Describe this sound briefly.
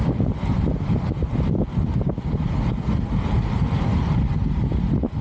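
Wind buffeting the microphone while riding along a road: a loud, dense low rumble that wavers constantly, with scattered faint clicks.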